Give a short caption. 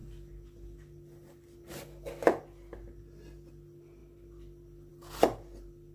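Kitchen knife slicing a red bell pepper on a plastic cutting board.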